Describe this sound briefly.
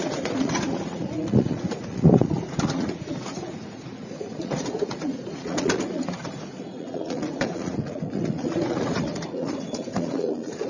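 A flock of domestic pigeons cooing continuously in a crowded loft, with frequent wing flaps and scuffling among the birds.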